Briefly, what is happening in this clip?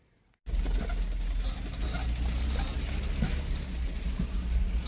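Cabin noise of a vehicle driving over a rough dirt track.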